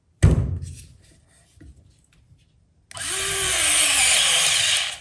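A knock, then the new Craftsman 4V cordless screwdriver's motor driving a wood screw into a 2x4 for about two seconds. Its pitch falls as the screw loads it, and then it stops suddenly: the tool has high speed but too little torque to seat the screw.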